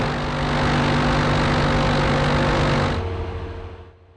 M61A2 cannon firing 181 rounds on an F-35 fighter plane. This is the real sound of a modern fighter cannon, not the wimpy nonsense machinegun sounds that are often misplaced in movies and games.
airforce, cannon, F-16, F-35, fighter, gatling, gun, M61, M61A2, military, minigun